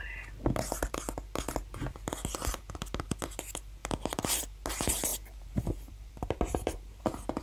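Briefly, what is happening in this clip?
Fingertips and nails tapping and scratching on a hard object close to the microphone: many quick taps.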